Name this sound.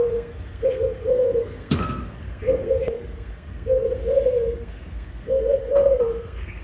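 bird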